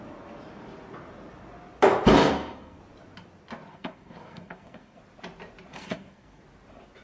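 A portable kerosene heater being worked by hand: one loud scraping clatter about one and a half seconds in, fading over most of a second, then a string of small clicks and rattles as its wick-adjusting knob is turned.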